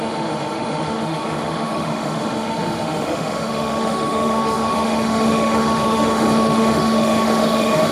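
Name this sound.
CNC lathe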